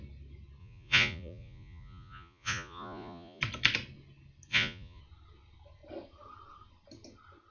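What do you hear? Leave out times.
Computer keyboard keystrokes.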